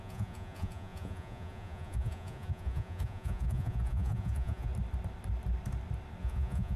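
Typing on a computer keyboard: a run of quick, irregular key clicks. From about one and a half seconds in, dull low thuds run underneath.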